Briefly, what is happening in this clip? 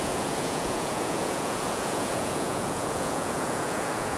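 Atlantic Ocean surf.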